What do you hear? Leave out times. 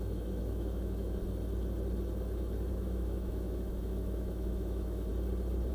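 Genie S-40 boom lift's engine running steadily under hydraulic load as the boom is raised, with a steady whine over the engine drone.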